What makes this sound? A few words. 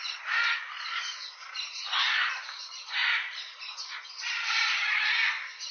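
macaw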